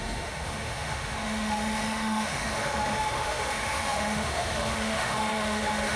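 Razor E-175 electric scooter's 24-volt motor whirring as it is ridden, a steady hum that drops out and comes back several times and grows louder toward the end as the scooter approaches.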